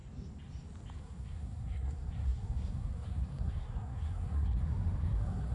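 A low rumble that grows louder and peaks near the end, under a steady series of insect chirps, about two or three a second.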